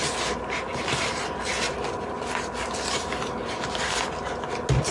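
Spackle being stirred in a plastic tub with a stick: faint scraping and rubbing, with a couple of light clicks. Near the end there is a single thump, the loudest sound.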